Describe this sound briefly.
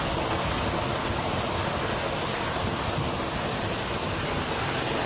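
Water gushing steadily from the open end of a rooftop water tower's drain pipe and splashing onto the flooded gravel roof as the tank drains.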